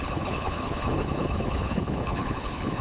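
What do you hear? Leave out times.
Radio-controlled car's motor heard from a camera mounted on the car, running at speed with a steady high tone that drifts slightly up and down with throttle, over the rumble of its tyres on gravel.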